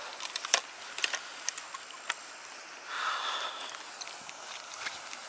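A few light clicks and rustles from fishing gear being handled on a grassy bank, with a short rushing hiss about three seconds in.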